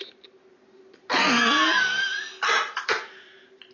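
A person's short loud vocal outburst about a second in, lasting just over a second, then a few short sharp catches of breath or sound.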